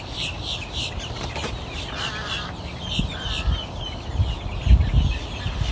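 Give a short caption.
A flock of birds chattering and calling together in a dense, unbroken chorus of quick, high notes. Under it runs a low rumbling noise.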